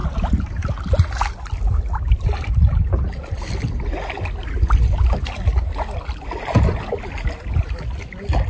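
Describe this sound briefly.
Lake water lapping and trickling against a moving canoe, with irregular small splashes and a low rumble of wind on the microphone.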